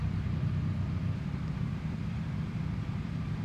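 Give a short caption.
Heavy truck engines running.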